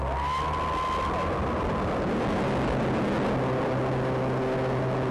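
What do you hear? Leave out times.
An RC T-28 Trojan model's motor heard close up from the wing.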